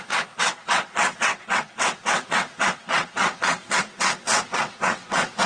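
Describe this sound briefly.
Avonside 0-6-0 saddle-tank steam locomotive working hard with a heavy freight train.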